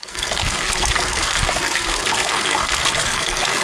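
Shallow creek water running and trickling over rocks, a steady rushing with small splashes. It fades in just after the start.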